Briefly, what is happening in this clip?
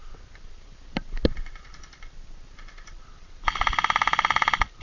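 Electric gel blaster rifle firing on full auto.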